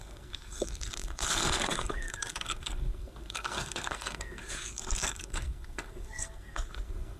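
Rustling and clicks from a plastic chemical jar being handled and its screw cap worked loose, loudest about a second in. A few short bird calls sound in the background.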